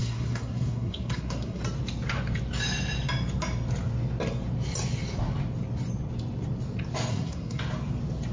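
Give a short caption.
Metal spoon clinking and scraping against a stainless steel bowl while stirring barley rice with vegetables: scattered light clinks over a steady low background hum.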